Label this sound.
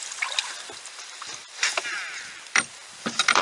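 fishing net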